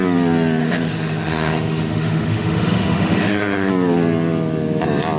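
Race-tuned four-stroke 130cc motorcycles passing at speed, one right at the start and another about four seconds in, each engine note falling in pitch as it goes by. A steady engine drone runs underneath.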